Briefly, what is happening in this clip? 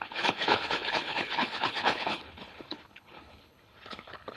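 Twist-wrapped hard sweets crinkling and clattering as they are tipped from their cardboard box into a plastic toy truck bed.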